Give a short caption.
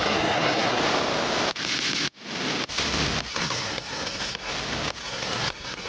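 F-35's jet engine running on the ground.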